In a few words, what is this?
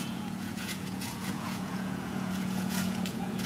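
outdoor ambience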